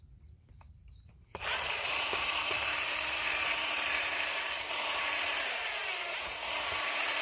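Cordless drill running steadily as it bores a hole through a saddle fitting into the wall of a 50 mm plastic farm water pipe. It starts about one and a half seconds in.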